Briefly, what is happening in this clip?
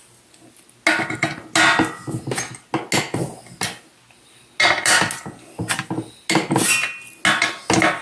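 Click-type torque wrench ratcheting and clicking on the crankcase cover bolts of a Briggs & Stratton 19 HP engine, in clusters of sharp metallic clicks with short pauses between bolts. The wrench's click is the sign that a bolt has reached its set torque of 220 inch-pounds.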